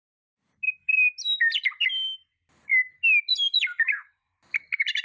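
A songbird singing two clear whistled phrases that break into warbling, falling notes, then a fast, even trill of about a dozen notes a second near the end.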